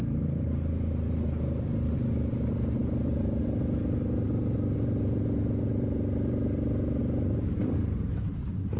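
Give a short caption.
Suzuki C50 Boulevard's V-twin engine, fitted with a Cobra aftermarket exhaust, running under way in traffic. The engine pitch rises and falls a few times as the bike speeds up and eases off.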